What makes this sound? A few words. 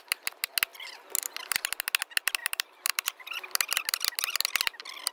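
wood chisel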